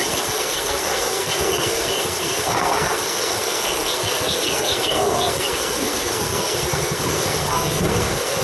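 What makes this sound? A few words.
bird splashing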